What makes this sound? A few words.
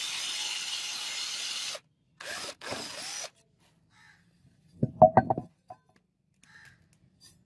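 power tools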